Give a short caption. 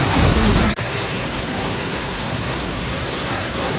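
Rhine Falls' white water rushing, heard close up as a steady dense roar.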